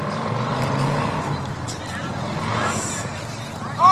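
A steady low rumble of outdoor background noise with faint distant voices calling.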